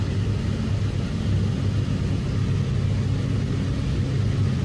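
Steady low hum of running shop machinery, an even drone with no breaks or changes.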